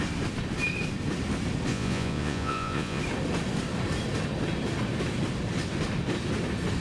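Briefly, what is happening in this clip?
Freight cars of a BNSF manifest train rolling past: a steady, loud rumble of steel wheels on rail.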